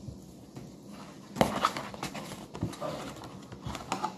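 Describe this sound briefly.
Paperboard takeaway box being folded and assembled by hand: irregular rustling and creasing of the card, with sharp snaps and taps now and then.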